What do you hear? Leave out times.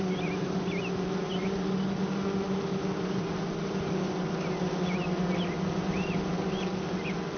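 Honey bees of a colony that has been queenless for two days buzzing in a steady hum as they crowd around a newly introduced queen in her cage, fanning their wings.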